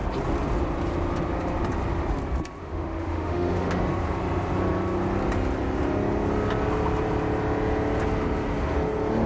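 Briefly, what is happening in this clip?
Porsche 911 GT3's naturally aspirated flat-six engine, heard from inside the cabin, revving up and falling back again and again under alternating hard acceleration and braking.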